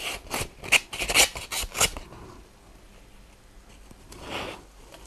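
A knife slitting open a paper envelope: a quick run of short papery rasps over the first two seconds, then one longer, softer rasp near the end.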